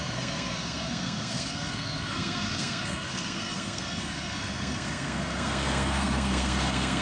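Tractor engine running steadily. From about six seconds in it gets louder and deeper as the front bale grab lifts a wrapped round bale.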